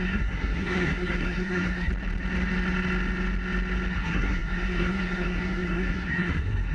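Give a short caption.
Racing kart's two-stroke engine at full throttle, heard close up on board.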